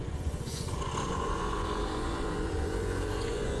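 SYM New Fighter 150 scooter's single-cylinder engine running with an even low putter, then picking up revs from about a second in with a slowly rising whine as the scooter pulls away.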